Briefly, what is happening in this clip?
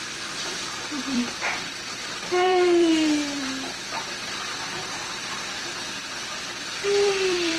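Kitchen faucet running a steady stream into a stainless steel sink, heard as an even hiss. Over it, a high voice coos a few drawn-out notes that mostly slide down in pitch.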